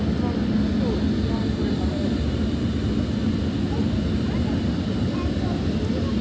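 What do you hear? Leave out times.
Steady low drone of a moored warship's machinery and ventilation, with a faint murmur of voices under it.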